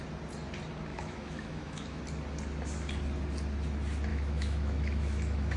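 A monkey eating from a plastic plate: scattered small clicks and smacks of chewing and of food and a spoon on the plate, over a steady low hum that grows louder about two seconds in.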